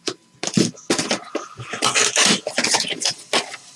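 Sealed Upper Deck Exquisite Collection card box being cut open with a blade and pulled apart: a run of irregular scrapes and crinkles of shrink wrap and cardboard.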